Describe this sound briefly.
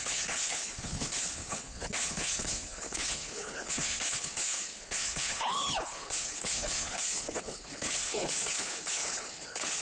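Firecrackers and fireworks going off in a dense, irregular crackle of sharp bangs that goes on without a break.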